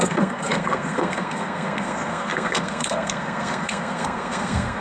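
Scattered light metallic clinks and taps of hand tools working on the lift cylinder fittings of a John Deere 650J dozer: several close together at the start, then a few more after a short pause, over a steady hiss.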